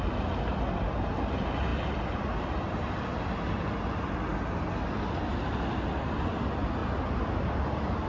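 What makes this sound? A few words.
road traffic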